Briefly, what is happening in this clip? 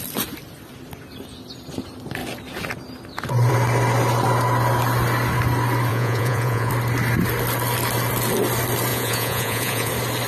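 Garden hose spraying water under pressure from a half-horsepower electric surface pump.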